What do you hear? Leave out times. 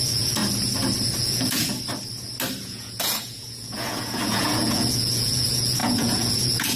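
Sheet-metal duct being handled, with a few scattered single knocks.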